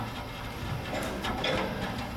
5454 S. South Shore Dr, Chicago, shoreland ballroom
shoreland ballroom, field, haunted, wind, metal, rattling